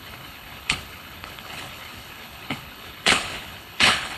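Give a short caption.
Chopping wood with the axe of a multifunctional shovel, cutting through a fallen alder trunk about 6 cm thick.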